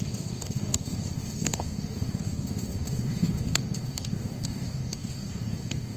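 A hand patting and smoothing wet mud, a fast, soft slapping with a few light clicks.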